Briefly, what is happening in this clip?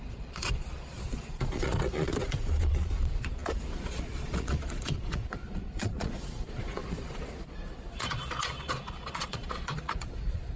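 BMW F30 plastic dashboard trim, clips and connectors being pried, unplugged and handled: scattered sharp clicks and snaps with rustling and rattling between.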